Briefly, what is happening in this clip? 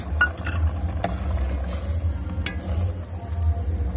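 A metal ladle stirring a watery curry in a steel kadai, with a few sharp clinks of the ladle against the pan over a low steady rumble.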